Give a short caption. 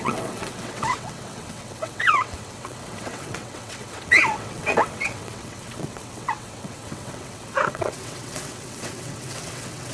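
A puppy whimpering in short, high squeaks that slide in pitch, coming in small clusters with pauses between them.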